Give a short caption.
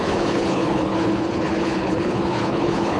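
410 sprint cars' engines running at speed around the dirt oval, a steady drone with little change in pitch.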